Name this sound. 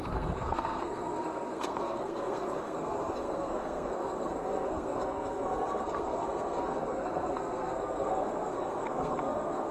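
wind noise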